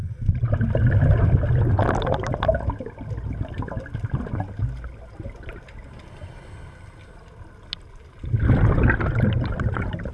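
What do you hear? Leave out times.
Scuba diver breathing underwater through a regulator.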